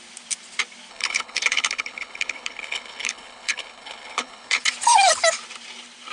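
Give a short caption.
Scattered plastic clicks, taps and knocks as an LCD monitor's plastic back cover and stand are handled and worked with a screwdriver during reassembly.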